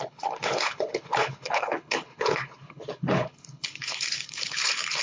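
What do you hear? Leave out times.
Plastic shrink wrap and packaging of a Panini Playbook hockey card box being torn and crinkled as the box is opened, in irregular crackles.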